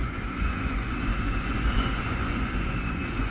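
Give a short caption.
Motorcycle engine running steadily under way.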